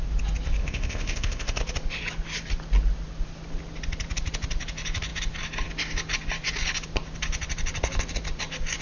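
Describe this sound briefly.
Pressed eyeshadow being scraped and crushed in its palette pans with a small tool: dry, gritty scratching in bouts with short pauses. A faint steady hum sits underneath.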